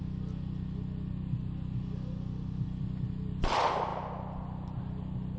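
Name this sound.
pistol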